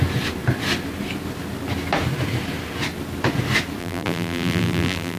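Putty knife scraping and spreading spackling over a metal drywall patch, feathering it out. Faint, short, irregular strokes.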